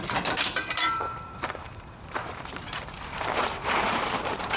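Clicks, knocks and light metal rattles from handling a bicycle and a hitch-mounted bike rack, with gravel crunching underfoot.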